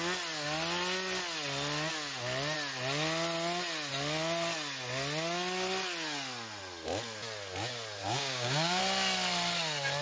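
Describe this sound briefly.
Chainsaw running at high revs while cutting into a wooden log.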